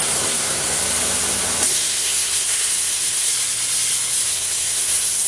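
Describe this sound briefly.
Plasma cutter cutting steel plate.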